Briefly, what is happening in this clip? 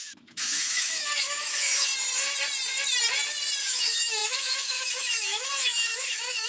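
Angle grinder with a cutoff disc cutting through a car's sheet-steel parcel shelf, its whine wavering up and down as the disc bites.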